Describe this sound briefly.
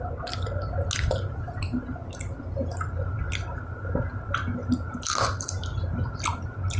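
Close-up eating sounds of sabudana khichdi with curd, eaten by hand: wet mouth smacks and chewing with many short, sharp clicks.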